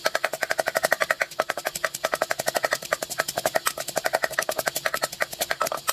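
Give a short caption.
Wooden pestle pounding garlic in a clay mortar.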